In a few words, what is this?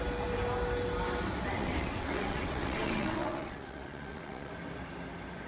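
train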